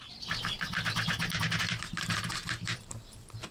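Kitchen knife dicing a potato into small cubes on a cutting board: quick, even taps of the blade, about six a second, with a short pause a little before the end.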